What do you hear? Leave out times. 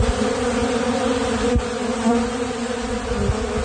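Many honeybees buzzing as they fly around and feed at an open pollen feeder: a steady, even hum with a low drone and its overtones. A few sharp ticks stand out.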